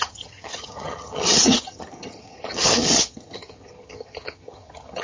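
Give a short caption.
Close-miked eating of spicy cold mixed noodles (bibim-guksu).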